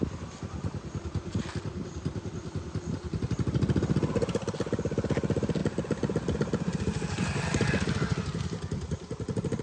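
An engine running with a rapid, even low beat, growing louder about three and a half seconds in, with a sharp click near the end.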